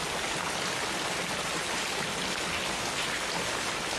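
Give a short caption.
Steady rain falling, with scattered sharper drops standing out now and then.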